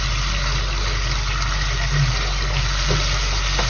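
Tuna pieces in chili balado sauce sizzling steadily in a frying pan.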